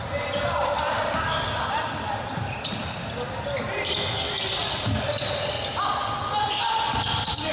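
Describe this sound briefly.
Basketball game in a large echoing gym: a ball bouncing on the hardwood court amid scattered knocks and footfalls, with players and onlookers calling out over it.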